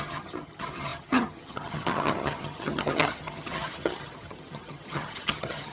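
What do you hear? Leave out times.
Cardboard cake box being opened and handled: scattered rustles, scrapes and light taps of the cardboard flaps.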